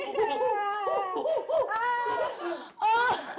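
A woman's loud, high-pitched wordless vocalizing in repeated short cries that rise and fall in pitch, with a louder burst after a brief break near the end.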